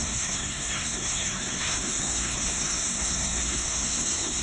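A bathroom sink tap running, a steady even rush of water.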